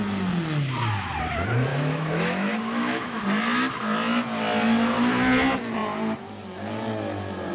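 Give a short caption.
Rally car engines at full effort in spliced clips.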